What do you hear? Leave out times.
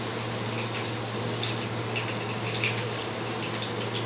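Hot oil sizzling, with irregular small crackles over a steady hiss and a constant low hum underneath.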